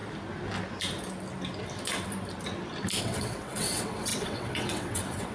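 Close-miked eating sounds: chewing a mouthful of meatball soup, with sharp wet mouth clicks about once a second.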